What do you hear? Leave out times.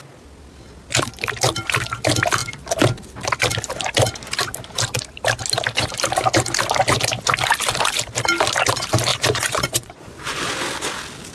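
Slime being squeezed, pressed and poked by hand: wet squelches and sharp crackling pops of trapped air.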